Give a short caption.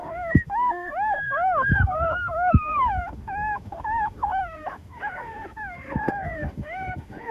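A litter of newborn puppies squeaking and whimpering while they nurse, with many short rising and falling cries overlapping one another.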